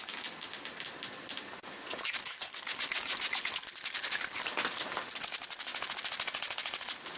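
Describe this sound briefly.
Hand trigger spray bottle squirted rapidly over and over, a quick run of short hissing sprays and trigger clicks, with water spattering onto a wooden birdhouse roof. The squirts come in several fast runs with brief let-ups.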